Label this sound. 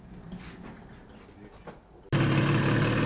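outboard motor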